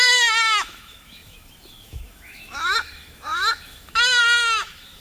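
Goat bleating: two long bleats about four seconds apart, with two short rising cries between them.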